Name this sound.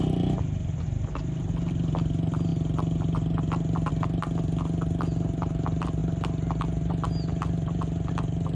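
horse hooves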